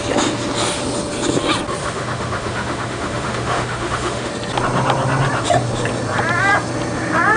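Boxer dog panting, with short high-pitched squeaks and whimpers from her newborn puppies coming in quick groups over the last couple of seconds.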